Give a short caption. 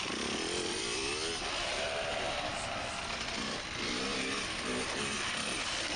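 Suzuki RM 85 two-stroke dirt bike engine revving up and down repeatedly as it is ridden in tight circles.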